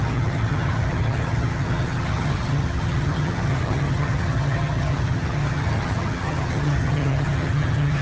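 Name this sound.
crowd and traffic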